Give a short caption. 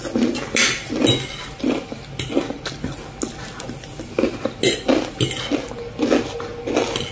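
Close-up crunching and chewing of a crisp cracker topped with mashed avocado: a continual run of small crisp crunches, with a handful of much louder bites.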